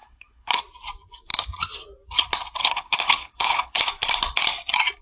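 Metal thumb screw being threaded back into the printer's fine-tuning mount: a few scattered metallic clicks, then a quick run of clicks at about four a second from about two seconds in.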